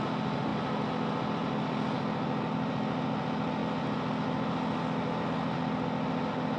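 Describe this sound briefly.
Class 165 diesel multiple unit heard from inside the carriage.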